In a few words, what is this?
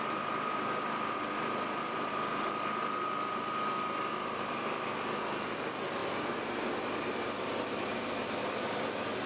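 grain auger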